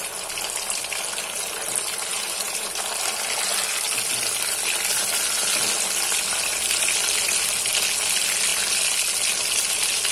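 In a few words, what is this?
frying fish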